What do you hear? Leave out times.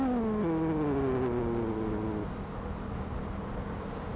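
Motorcycle riding along a city street: steady engine and road noise.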